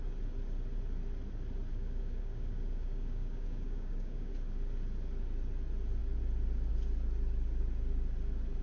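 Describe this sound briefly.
Steady low rumble of a car's engine and road noise heard inside the cabin as the car idles and creeps forward in a slow queue.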